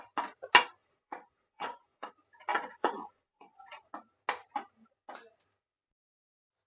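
Wooden spatula knocking and scraping against the side of a metal pressure-cooker pot while stirring chopped onions frying in oil: a string of uneven taps, about two a second, stopping near the end.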